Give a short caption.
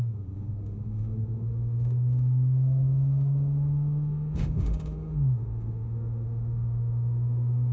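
The exhaust note of a 2007 Lincoln MKZ's 3.5-litre V6 through Flowmaster Delta Flow 40 Series mufflers, heard from inside the cabin with the windows up, as the car drives and accelerates.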